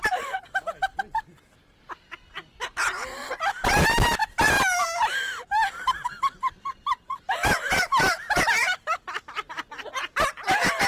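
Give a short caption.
White cockatoo calling: squawks and laugh-like cries.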